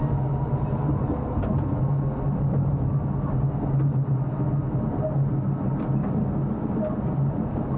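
Tram running along street track, heard from inside the driver's cab: a steady low hum over the rumble of wheels on rails, with a few faint ticks.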